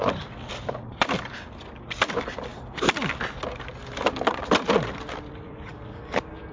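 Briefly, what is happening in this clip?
Repeated hard blows and cracking plastic as a Wacom Intuos drawing tablet and its parts are smashed with hand tools on a rock.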